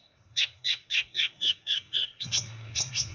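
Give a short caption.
Long-tailed shrike (cendet) singing.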